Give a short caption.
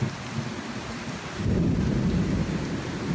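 Steady heavy rain falling.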